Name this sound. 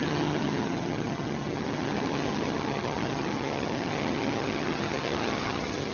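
ocean waves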